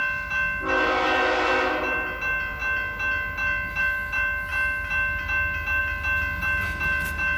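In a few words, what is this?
train horn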